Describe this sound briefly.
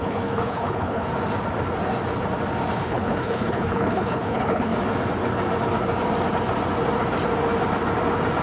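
American Pacemaker engine lathe running under power, its headstock gearing making a steady hum with a constant whine.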